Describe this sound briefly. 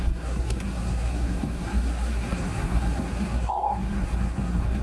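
Truck engine running steadily at idle, heard from inside the cab as a low, even hum.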